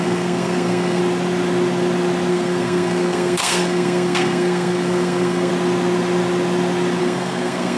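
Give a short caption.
Steady hum of a kitchen appliance fan.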